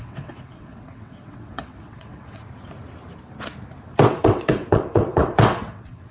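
A quick run of about six sharp plastic taps and knocks, packed into a second and a half just past the middle, as a trading card is worked into a rigid plastic top loader against the table. Before them there are only faint handling clicks.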